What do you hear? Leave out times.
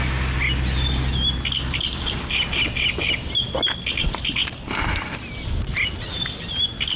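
Small birds chirping over and over.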